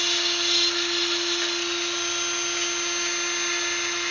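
Flex-shaft Dremel rotary tool running at a steady speed, giving one even whine. Its fine diamond-tipped bit is grinding the grime from around a pan rivet, here an aluminium one.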